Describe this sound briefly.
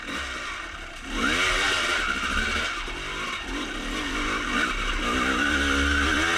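1995 Honda CR250R's 250 cc two-stroke single-cylinder engine, fitted with full Pro Circuit pipes, running under a rider on a dirt trail.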